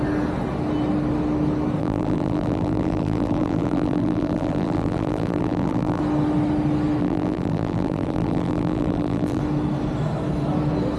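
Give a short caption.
Steady indoor ambience of a large shopping mall: a constant low hum with a faint held tone from the building's ventilation and air conditioning.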